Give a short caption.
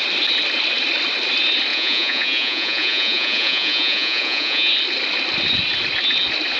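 Floodwater running steadily, a continuous rushing hiss, with a steady high-pitched chorus layered over it.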